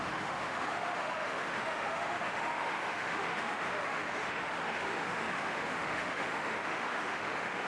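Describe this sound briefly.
Opera house audience applauding steadily after a tenor aria, the clapping starting as the orchestra's last chord dies away.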